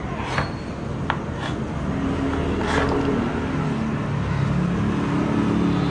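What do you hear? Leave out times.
Small kitchen knife cutting through a block of paneer on a wooden chopping board, with several sharp taps as the blade meets the board. A steady low hum runs underneath.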